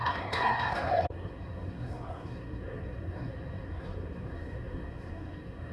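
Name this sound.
baseball bat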